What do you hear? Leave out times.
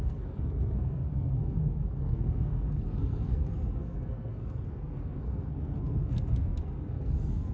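Car engine and road rumble heard from inside the cabin as the car pulls away from a standstill.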